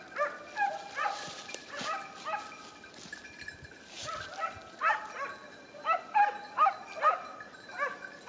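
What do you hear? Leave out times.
A pack of hunting dogs baying during a wild boar drive: many short, pitched calls from several dogs overlap and repeat without a break, the sign of the hounds on a boar's scent or chasing it through the cover.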